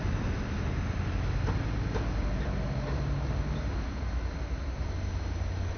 leipzig lindenau, bahnhof lindenau, baustelle
baustelle am bahnhof lindenau, baugeräusche, straszenbahn, keine züge.
Leipzig, Deutschland, 5 September 2011, ~23:00